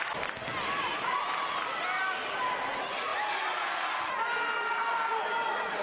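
A basketball bouncing on a gym court during live play, with a few sharp knocks, under the steady hubbub of many voices from players and crowd.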